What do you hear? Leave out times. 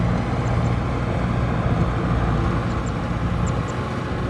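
Kubota M6040SU tractor's diesel engine running steadily under load while pulling a rotary tiller through a flooded rice paddy, with mud and water churning.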